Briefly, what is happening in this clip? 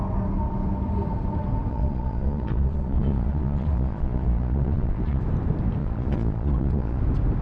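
Steady city traffic rumble.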